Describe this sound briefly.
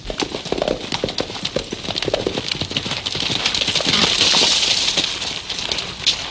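Hooves of three ridden horses clip-clopping on a dirt track, growing louder as they approach.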